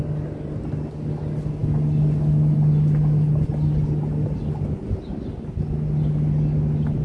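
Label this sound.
engine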